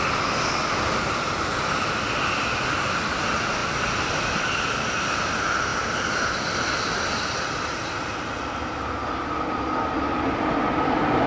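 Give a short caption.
Tokaido Shinkansen bullet train passing at moderate speed: a steady rush of wheels on rail and air.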